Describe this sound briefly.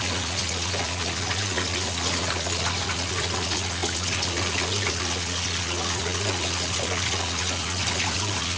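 Steady trickle of running water with a low, steady hum beneath it.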